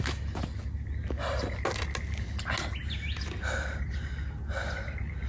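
A man breathing hard and panting, out of breath from walking uphill, his breaths coming about once a second. A few sharp knocks in the middle, the loudest about one and a half seconds in.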